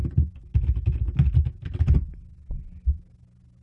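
Computer keyboard typing: a quick, irregular run of muffled key clicks for about two seconds, thinning to a few single key presses after that, over a faint steady low hum.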